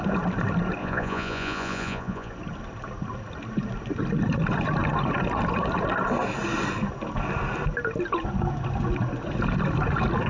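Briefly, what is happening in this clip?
Underwater scuba-diving sound.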